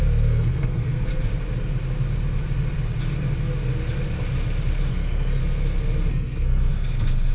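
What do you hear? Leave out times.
Diesel engine of a backhoe loader running steadily as the machine is driven and turned, heard from inside the cab.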